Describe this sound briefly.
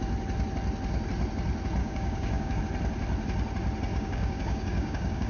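Class 50 diesel locomotive's English Electric 16CSVT V16 engine idling at a standstill: a steady low beat with a constant whine above it.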